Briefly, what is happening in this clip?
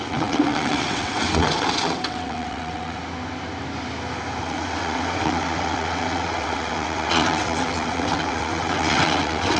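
Hydraulic excavator's diesel engine running steadily under load while it loads broken rock into a dump truck, with rocks knocking against the bucket and the steel truck bed.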